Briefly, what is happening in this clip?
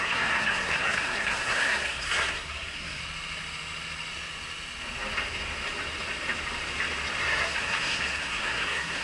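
CAT 320E excavator's diesel engine running steadily under work, with its hydraulics, as it handles a stone stockpile. Three short bursts of stone clattering from the bucket stand out over the engine.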